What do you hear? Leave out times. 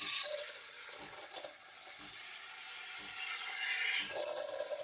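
Espresso machine steam wand frothing milk in a stainless steel jug. A few sputters come first.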